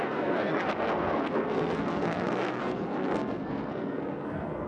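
Panavia Tornado IDS's twin RB199 turbofans running at high power with afterburners lit as the jet climbs away: a loud, steady jet roar with a crackle through the middle seconds, easing slightly near the end.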